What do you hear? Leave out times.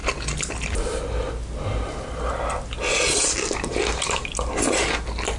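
Close-up eating sounds: chewing and crunching kimchi and bulgogi hot pot, with wet mouth clicks throughout.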